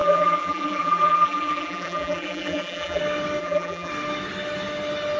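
ATC CNC wood router running, its spindle giving a steady whine with a lower tone that comes and goes as the gantry moves the head over the panel.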